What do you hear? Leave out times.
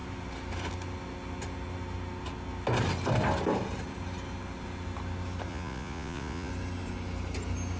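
Rear-loader garbage truck's diesel engine idling.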